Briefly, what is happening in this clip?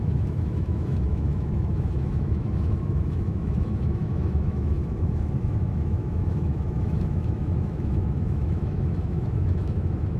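Boeing 787 airliner at takeoff heard from a window seat in the cabin: a loud, steady low rumble of engines and wheels on the runway.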